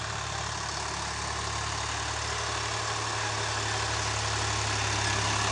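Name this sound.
tractor engine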